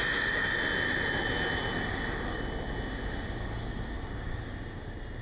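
Electric ducted-fan RC model jet spooling up to high throttle, with a quick rising whine at the start. It then holds a steady high whine over a rushing hiss that slowly grows quieter.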